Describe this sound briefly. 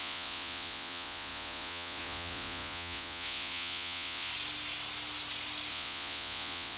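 Truck-mounted carpet-cleaning extraction wand drawn across carpet, its hot-water spray and vacuum suction making a loud, steady hiss. A steady low hum runs underneath.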